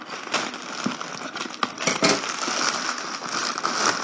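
Clear plastic bag crinkling and rustling as it is cut open with scissors and pulled off a boxed camera, with scattered sharp crackles.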